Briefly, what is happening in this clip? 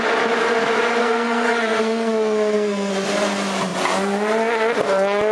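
Citroën DS3 rally car's engine revving hard on a rally stage. Its pitch climbs and drops several times as it shifts and brakes for the bends, with a few quick sharp dips.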